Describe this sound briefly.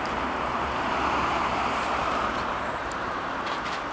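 Road traffic: a car passing on the road.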